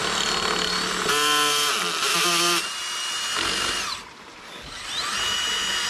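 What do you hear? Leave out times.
Cordless DeWalt drill boring into the wooden hub of a waterwheel, around an embedded screw.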